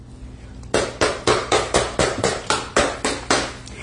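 Hands beating a quick drumroll on a tabletop: about a dozen sharp, even strokes, roughly four a second, starting about a second in.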